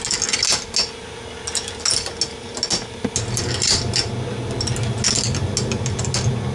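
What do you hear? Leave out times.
K'nex ball machine running: small balls clicking and clattering irregularly along the plastic tracks and lifts, over the faint steady hum of its motorised lifts.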